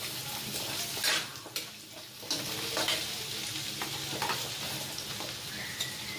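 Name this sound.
stir-frying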